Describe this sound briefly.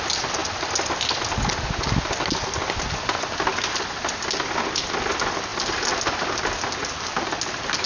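Thunderstorm: steady heavy rain.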